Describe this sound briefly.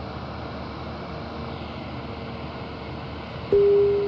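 Volvo EC210 long-reach excavator's diesel engine running steadily as the machine digs.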